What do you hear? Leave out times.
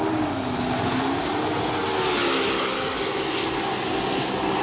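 Off-road race car's engine running hard as it approaches on a dirt road, its note dipping and rising as it shifts and lifts.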